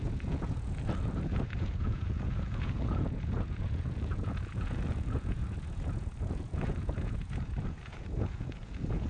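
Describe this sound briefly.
Wind rumbling on a GoPro's microphone as a recumbent trike rolls along a dirt trail, with tyre noise and scattered small clicks and rattles from the ride over the rough surface.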